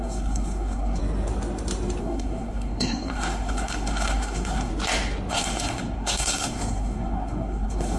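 An aluminium cake pan is set down on the counter with a light metallic knock about two and a half seconds in. Then baking paper crackles and rustles in short bursts as it is laid into the pan and pressed flat against the bottom.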